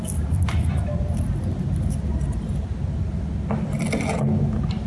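Small plastic parts of a disassembled shower head handled in the fingers: light scratching and clicking of the plastic rings, with a denser cluster of clicks and one sharper click about four seconds in.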